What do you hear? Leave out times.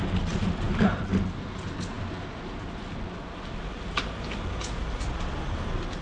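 Street ambience on a walk along a quiet city street.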